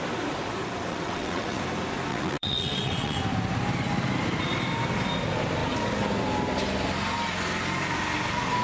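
Steady sizzle of jalebi batter frying in a kadai of hot oil, over constant street traffic noise, broken by a split-second gap about two seconds in.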